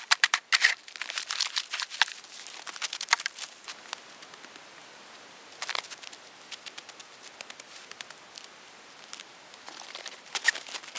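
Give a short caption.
Snow crunching and evergreen twigs crackling as hands work snow and small boughs.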